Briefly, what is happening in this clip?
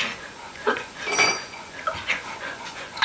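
Shetland Sheepdog puppy barking: a string of short, high-pitched barks.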